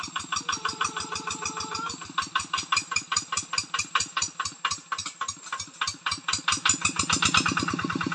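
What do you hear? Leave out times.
Single-cylinder diesel engine of a homemade walk-behind hand tractor chugging.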